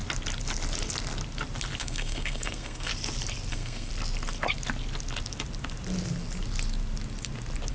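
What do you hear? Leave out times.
Close-miked chewing of raw fish (sashimi): a steady run of small mouth clicks.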